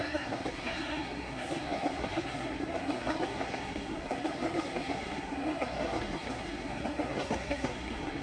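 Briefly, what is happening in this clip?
GO Transit bilevel push-pull train passing at speed, its wheels clattering over the rails.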